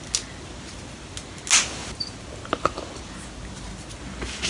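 Light clicks and taps of handling a stick and a plastic deli cup, with one much louder sharp click a little under one and a half seconds in.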